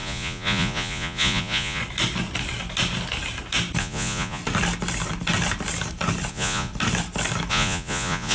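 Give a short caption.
Hand drill boring a small hole into a wooden board.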